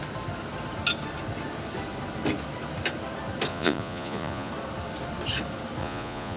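Metal kitchenware clinking: several short, sharp clinks of a ladle, strainer and steel bowl being handled at the stove, over a steady hiss.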